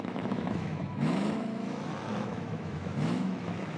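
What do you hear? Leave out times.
Demolition derby truck engines revving hard, the pitch climbing and dropping several times over a loud running din.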